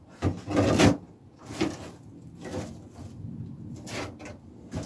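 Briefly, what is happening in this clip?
Objects being handled and moved about.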